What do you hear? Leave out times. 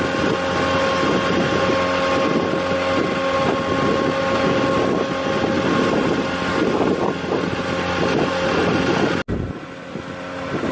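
Motorboat engine running steadily under way, with water rush and wind noise on the microphone.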